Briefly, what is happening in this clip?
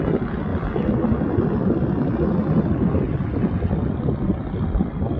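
Wind buffeting the microphone: a steady, gusty, low rumbling noise with no clear tones or rhythm.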